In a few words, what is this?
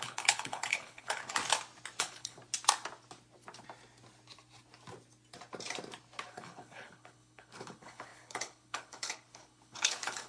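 makeup containers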